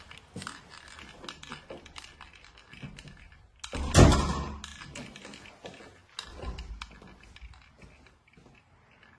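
Scattered small clicks and knocks from walking and handling a handheld camera in an empty, echoing room, with one loud thump about three and a half seconds in and a softer one a couple of seconds later.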